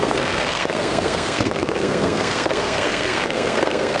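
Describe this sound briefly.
Aerial fireworks display: a dense, continuous barrage of shell bursts, bangs and crackle following one another in rapid succession at a steady loud level.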